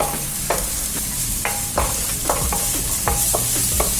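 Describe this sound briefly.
Julienned ginger sizzling in hot corn oil in a nonstick wok, with a wooden spatula stirring it and knocking against the pan.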